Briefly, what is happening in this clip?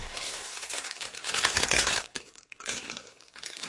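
Packing tape on a cardboard box slit with a utility knife and torn away.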